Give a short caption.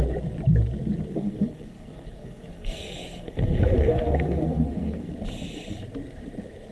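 Scuba diver breathing through a regulator underwater.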